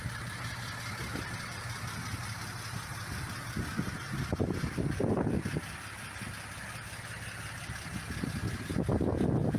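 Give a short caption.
IKA Torino's straight-six engine idling steadily.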